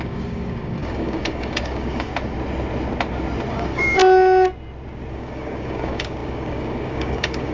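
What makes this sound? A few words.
train horn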